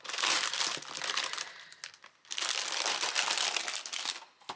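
Thin clear plastic packaging and loose Ziploc bags crinkling as they are handled and pulled apart, in two long stretches with a short pause about two seconds in.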